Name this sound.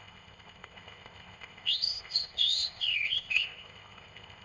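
magpie-robin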